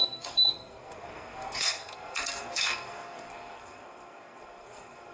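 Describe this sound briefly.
Touch controls of a portable induction cooktop beeping four short high beeps, among soft clicks of button presses, as it is switched on and set to medium heat.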